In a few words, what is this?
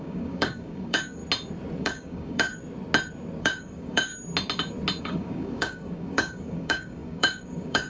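hammer on anvil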